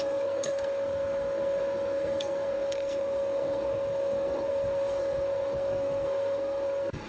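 A steady mid-pitched hum with a few light metallic clinks as the rusty sickle blade is moved against an iron block. About three-quarters of the way in the hum stops abruptly and a couple of knocks follow.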